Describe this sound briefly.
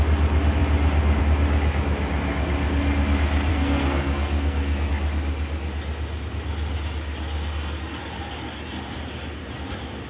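Diesel locomotive D-2351 hauling a freight train past.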